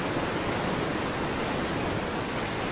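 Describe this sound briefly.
Ocean surf: waves breaking and washing in as a continuous rushing wash that swells and ebbs.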